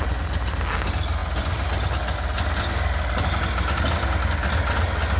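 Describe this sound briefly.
Wartburg 353W's three-cylinder two-stroke engine idling steadily while it warms up after a cold start at −17 °C.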